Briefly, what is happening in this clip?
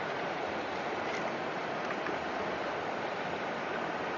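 Steady rush of stream water.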